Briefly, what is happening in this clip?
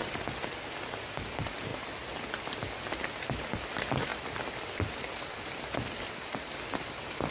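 Light drizzle in rainforest: scattered drops ticking on leaves and the tent, over a steady high-pitched frog chorus.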